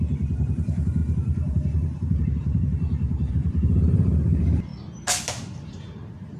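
A low, pulsing engine rumble, the loudest sound, that cuts off sharply almost four and a half seconds in; about half a second later comes one short, sharp shot from a Tarantula PCP air rifle.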